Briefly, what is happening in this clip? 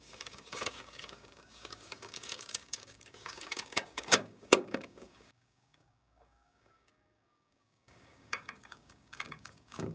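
Foam beads, sprinkles and small plastic charms handled in glass baking dishes: stretches of rustling, clicking and rattling with a few sharp knocks against the glass, broken by silent pauses.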